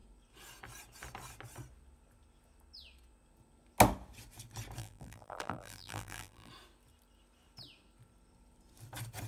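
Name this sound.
cleaver chopping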